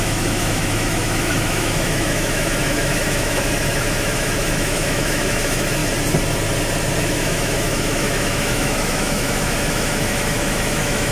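Fendt 310 tractor's diesel engine running steadily, heard from inside the cab, with the air-conditioning fan blowing, as the tractor moves slowly.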